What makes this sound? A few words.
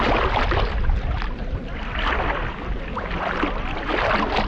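water splashing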